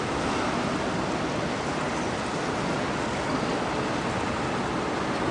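Steady rushing noise of wind and moving water, even throughout with no single event standing out.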